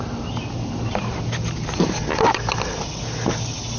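Scattered light clicks and knocks over a faint steady hum: handling noise as the camera is moved from under the car up to the engine bay.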